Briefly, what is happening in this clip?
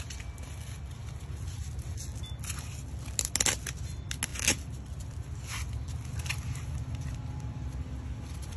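A dog's ThunderShirt being wrapped and fastened: fabric rustling and the crackle of its hook-and-loop flaps pulled apart and pressed shut.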